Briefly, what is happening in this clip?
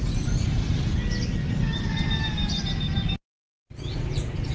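Many songbirds singing and chirping over one another, a dense mix of short whistles, trills and chirps.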